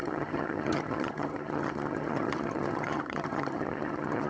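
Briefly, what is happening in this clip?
Riding noise of a road bike picked up by a handlebar-mounted camera: a steady rumble of tyres on tarmac with frequent rattling clicks and knocks as the bike and mount jolt over the road surface.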